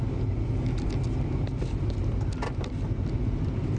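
Steady low rumble of a car's road and engine noise heard from inside the cabin while driving, with a few light clicks.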